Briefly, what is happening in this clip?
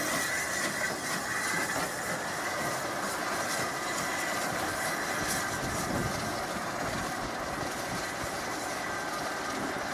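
LMS Ivatt Class 2MT 2-6-2 tank steam locomotive moving along the platform.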